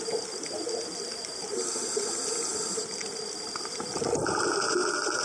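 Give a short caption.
Scuba diver breathing through a regulator, heard underwater.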